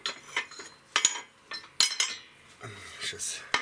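Metal tools and parts being handled on a workbench: a string of sharp metallic clinks and knocks at irregular intervals, several of them ringing briefly.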